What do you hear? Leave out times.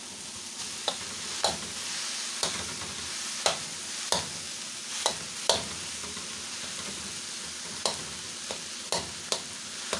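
Rice and cabbage sizzling in a steel wok while a metal spatula stirs and breaks up the rice.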